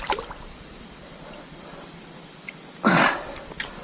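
Steady high-pitched insect trill, like crickets, over quiet riverside background, with a few small clicks near the start and a short rush of noise about three seconds in.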